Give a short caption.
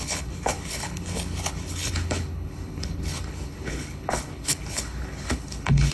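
A scratch-off crossword lottery ticket being scratched and handled: short, scattered scrapes and taps over a faint low hum.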